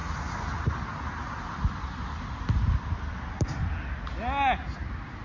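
A few dull thuds of a football being kicked on grass, the loudest about three and a half seconds in, over steady wind on the microphone. A man shouts a short call near the end.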